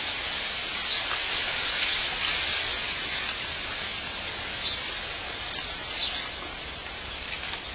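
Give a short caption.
Outdoor nature ambience.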